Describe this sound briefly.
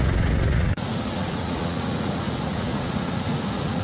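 Steady rushing of a fast-flowing mountain stream.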